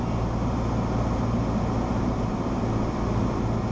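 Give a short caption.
Cessna 172SP's four-cylinder Lycoming IO-360 engine and propeller droning steadily in cruise flight, heard from inside the cabin.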